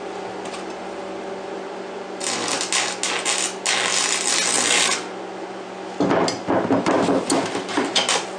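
Stick (arc) welding steel tube: the electrode's arc crackles and hisses for about three seconds, a third of the way in, over a steady electrical hum. After a short pause there is a louder, rough, irregular rattling for about two seconds near the end.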